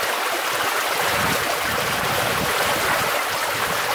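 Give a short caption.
Steady, unbroken rushing noise of outdoor ambience, with faint low rumbles flickering now and then.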